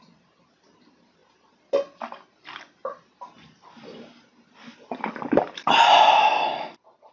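A person gulping down a drink from a tall glass: faint, evenly spaced swallows, then louder gulps, slurps and gasping breaths as the glass runs empty. Near the end comes a loud, breathy voiced exhale lasting about a second.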